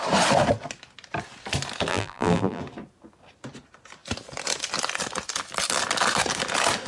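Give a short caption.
Crinkling and tearing of a trading-card blaster box and its plastic-wrapped card packs as they are opened by hand, in irregular bursts with two short pauses.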